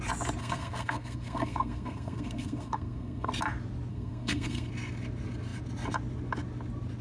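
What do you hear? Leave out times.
Handling noise: scattered light clicks, taps and rubbing scratches as a phone is moved about and fingers brush it, over a steady low hum.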